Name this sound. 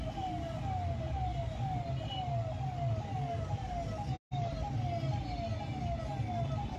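siren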